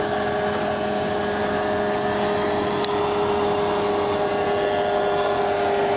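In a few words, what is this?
outboard motor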